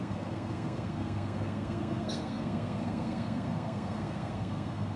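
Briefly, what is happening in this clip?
A steady low mechanical drone, like a motor running in the distance.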